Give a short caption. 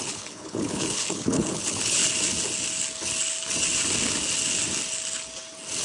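Vacuum cleaner running.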